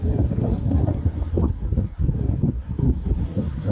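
Wind buffeting a phone's microphone: an uneven low rumble that gusts up and dips.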